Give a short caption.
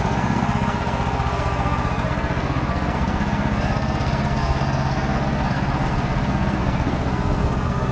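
MT8-070 Mini small tractor's engine running steadily under load while ploughing.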